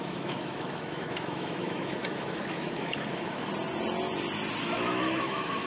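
Road traffic: a motor vehicle engine running steadily, with a few faint clicks in the middle.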